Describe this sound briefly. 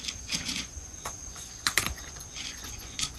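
A cat eating from a shallow dish, with faint, irregular clicks and smacks of chewing and licking against a very quiet background.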